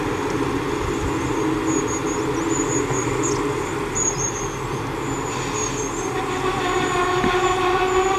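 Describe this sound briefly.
Diesel railbus running deep inside a rail tunnel, its drive heard as a steady pitched drone with many overtones, echoing out of the tunnel mouth.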